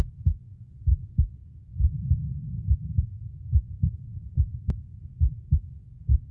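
A slow heartbeat-like double thump, low and deep, repeating in pairs a little faster than once a second, with a single sharp click about five seconds in.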